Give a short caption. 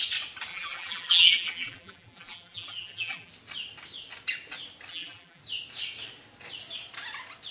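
Irregular rustling and scratching as a paint-coated leaf is pressed and rubbed onto paper and the sheet is handled, in short uneven bursts.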